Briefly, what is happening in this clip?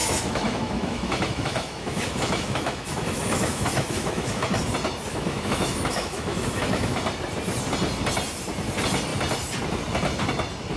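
JR Freight EF210 electric locomotive passing close by at speed, hauling a long container freight train, with the wagons' wheels clattering over the rail joints.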